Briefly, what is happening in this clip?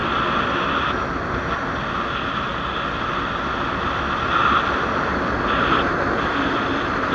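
Riding noise on a 1994 BMW F650 motorcycle: steady wind rushing over the microphone with the engine underneath.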